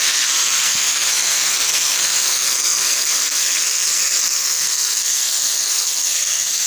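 Yogurt-marinated chicken pieces sizzling in hot cooking oil in a frying pan: a loud, steady hiss that eases slightly as it goes on.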